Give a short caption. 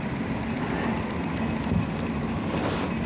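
Steady low hum of HVAC indoor air handler blowers running.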